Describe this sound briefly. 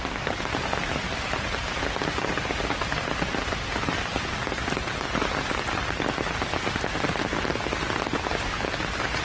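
Steady rain falling, a dense patter of many small drops.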